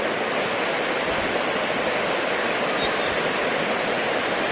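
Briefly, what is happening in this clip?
Fast, shallow river rushing over a stony bed.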